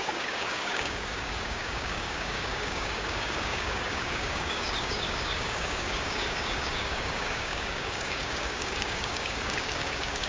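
Brook flowing over stones: a steady rush of water, with a few faint high chirps about halfway through.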